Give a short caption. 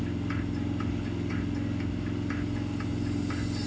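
Steady drone of the X-35 wake boat's inboard engine running under way, pulling a wakesurfer.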